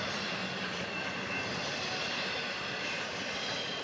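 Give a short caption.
BNSF intermodal freight train's cars rolling past close by, a steady loud rumble and clatter of steel wheels on rail, with some high-pitched wheel squeal.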